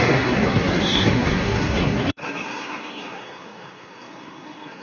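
Loud road traffic and vehicle noise, a dense rumble and hiss, which cuts off abruptly a little over two seconds in. A much quieter traffic background follows.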